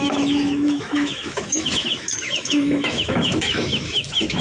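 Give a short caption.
Birds calling: runs of quick, high chirps throughout.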